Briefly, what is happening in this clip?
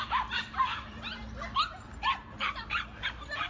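A group of puppies yapping and yipping continuously, many short high-pitched barks in quick succession.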